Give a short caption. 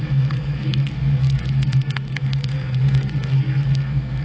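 An old HÉV electric suburban train running steadily, heard from the driver's cab: a constant low hum with a scatter of short sharp clicks and crackles.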